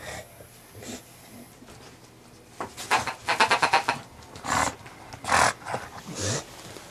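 English bulldog grunting and snorting in noisy bursts: a rapid rattling run about two and a half seconds in, then four shorter snorts.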